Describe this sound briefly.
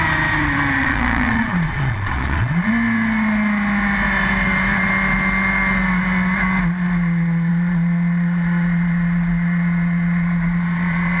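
Yamaha R1's inline-four engine at racing speed, heard from onboard.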